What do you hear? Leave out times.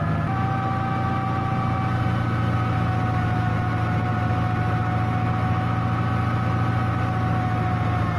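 A tractor-driven wheat thresher running steadily: a high whine from the spinning threshing drum and belt pulleys over the low drone of the New Holland Dabung 85 tractor engine. The whine sags a little in pitch now and then and comes back up.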